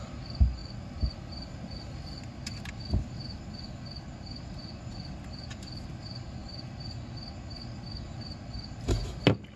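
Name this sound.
cricket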